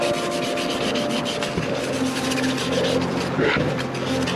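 Cotton-gloved hands rubbing and handling a metal lens barrel during cleaning, with a brief louder scrape about three and a half seconds in.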